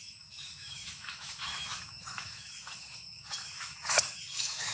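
Steady high-pitched insect chirring at several pitches, with scattered short clicks and rustles, the sharpest about four seconds in.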